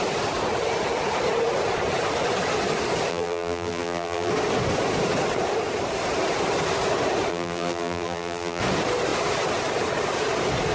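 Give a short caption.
Violent storm wind and driving heavy rain: a loud, steady rush that swells and eases a little but never breaks.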